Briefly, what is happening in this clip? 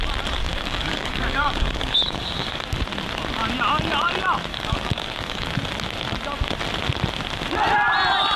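Outdoor football pitch ambience: a steady noisy hiss with gusts of wind rumbling on the microphone, and distant shouts and calls from players on the field.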